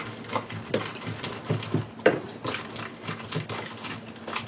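Wooden spoon stirring macaroni and cheese sauce in a stainless steel saucepan: irregular soft knocks and scrapes of the spoon against the pot, several a second, with the wet squish of the thick mixture.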